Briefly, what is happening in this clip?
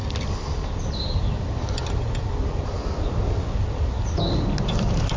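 Open-water ambience aboard a small fishing boat.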